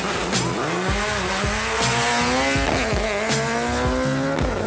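Mitsubishi Lancer Evolution IX's turbocharged four-cylinder accelerating hard down a drag strip. The engine note climbs in pitch and drops back at each upshift, several times over.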